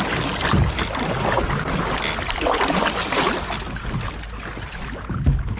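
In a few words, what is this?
kayak paddle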